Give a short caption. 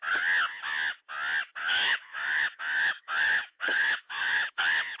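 White-crested laughingthrush calling.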